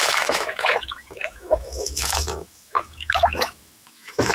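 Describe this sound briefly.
A person chewing a snack bar.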